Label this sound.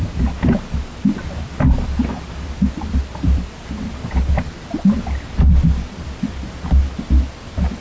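boat hull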